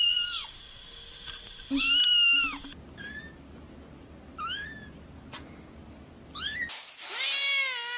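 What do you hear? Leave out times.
Kittens meowing: a string of short, high-pitched mews, each rising and falling in pitch, one clip after another.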